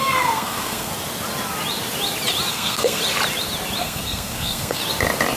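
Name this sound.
birds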